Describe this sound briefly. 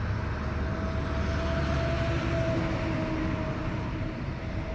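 Highway traffic passing: tractor-trailers and cars going by one after another, the engine rumble and tyre noise of each swelling and fading as it passes.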